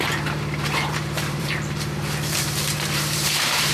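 Steady low hum, with a brief splash near the end as water is tipped out of a large aluminium basin.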